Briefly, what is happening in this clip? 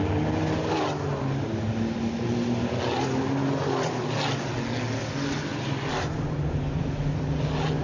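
Racing trucks' turbodiesel engines running hard as several trucks race past on a wet track, their pitch rising and falling with the revs.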